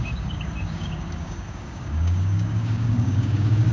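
Low engine rumble of a road vehicle in passing traffic, growing louder about two seconds in.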